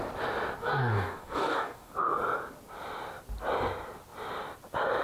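Heavy, fast breathing close to the microphone, in and out roughly once a second: a rider out of breath after hard riding.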